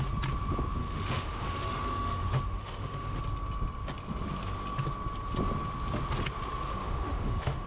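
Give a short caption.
Small electric cement mixer running, its drum turning a load of wet mortar, with a steady high whine and frequent knocks and clatter over a low rumble.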